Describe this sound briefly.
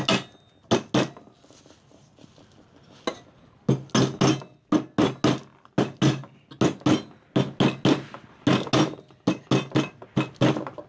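A mallet striking the aluminium case of a motorcycle engine, tapping the cover down onto the crankcase. First a few scattered pairs of blows.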